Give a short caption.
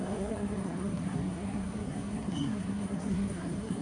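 Motorboat engines droning steadily as boats cruise past on the lake, heard from shore.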